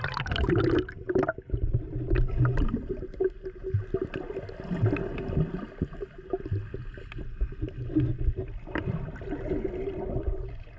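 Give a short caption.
Water sloshing and gurgling around a swimmer's submerged action camera, muffled as if heard from underwater, with uneven surges and sharp splashes.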